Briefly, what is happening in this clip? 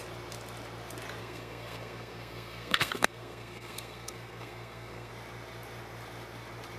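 Steady fan-like hum.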